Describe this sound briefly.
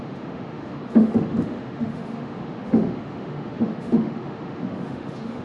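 Camera tripod being handled: scattered clicks and clunks as the center column and horizontal arm are turned and set upright and the legs knock on the tabletop.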